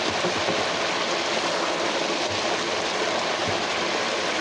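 Battered crab pieces deep-frying in hot oil: the oil sizzling and bubbling steadily.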